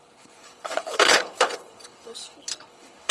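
Metal clinking and rattling in two short bursts, about half a second in and again near the end, as metal parts and tools are handled while an engine pulley is swapped.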